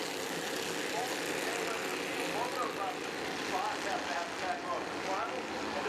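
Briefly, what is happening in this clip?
A pack of Bandolero race cars' small single-cylinder Briggs & Stratton engines running together at racing speed, many overlapping engine notes rising and falling as the cars accelerate and lift through the turns.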